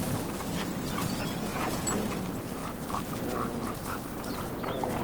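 A dog making short whines and growls in a play tug-of-war over a toy held by a person.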